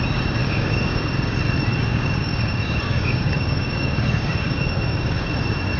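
Insects buzzing in one steady high-pitched drone, over a low outdoor rumble.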